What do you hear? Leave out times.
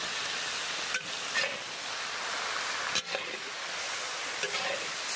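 Steamed shredded cabbage and diced potato sizzling with a steady hiss in hot oil and spices in a large metal kadai. A long metal spatula stirs them, scraping and knocking against the pan a few times.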